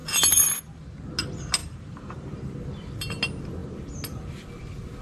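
Steel spanners clinking against each other and the tiled floor as they are picked up and set down: a series of sharp metallic clinks, the loudest ringing one about half a second in.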